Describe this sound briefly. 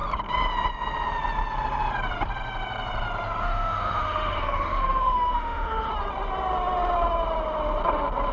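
Electric motor and drivetrain of a Vaterra Glamis Uno RC buggy whining, heard from a camera mounted on the car.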